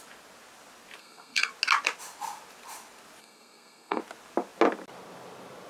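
Several quick spritzes from a perfume spray bottle in two short groups. Near the end a steady low hum of a car cabin takes over.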